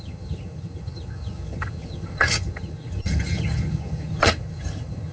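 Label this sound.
knocks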